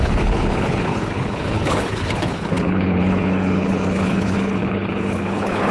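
Peterbilt 281 tanker truck's diesel engine running hard with a steady low drone as it shoves a burning car, with a loud bang right at the start and another about one and a half seconds in.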